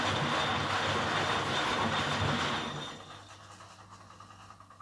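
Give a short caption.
1988 Miele WS 5406 front-loading washing machine tumbling wet laundry in its wash cycle: steady motor hum with the rumble and swish of the turning drum.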